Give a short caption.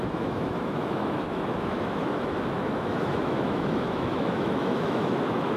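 Sea surf breaking and washing up a sandy beach.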